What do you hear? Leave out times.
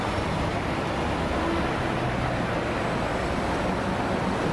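Street traffic with Hong Kong double-decker trams running on their rails among buses.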